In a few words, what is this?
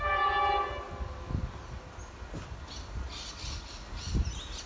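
train horn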